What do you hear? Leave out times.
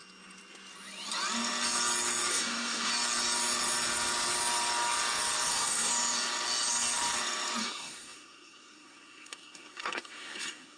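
Woodshop power tools.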